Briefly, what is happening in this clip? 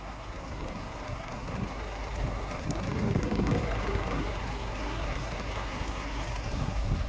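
Scania R450 truck's 13-litre straight-six diesel idling steadily.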